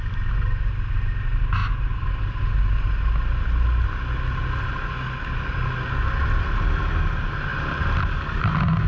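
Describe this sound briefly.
Snowmobile engine running steadily while riding under way.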